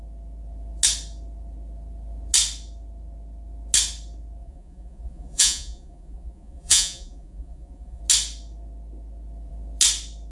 Sound effects > Objects / House appliances
FOODKware-Samsung Galaxy Smartphone Metal Tongs, Clack Nicholas Judy TDC
Metal tongs clacking.
clack, foley, metal, Phone-recording, tongs